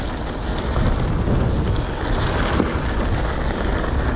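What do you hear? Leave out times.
A full-suspension mountain bike ridden at speed on a gravel and dirt trail: tyres crunching and the bike rattling over bumps, with heavy wind rumble on the microphone.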